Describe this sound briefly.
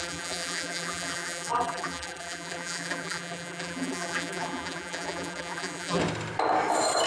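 Cookware clatter and stirring: a spatula working through watery chickpea curry in a nonstick pot.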